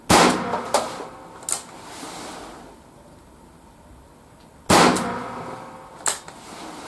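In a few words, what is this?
revolver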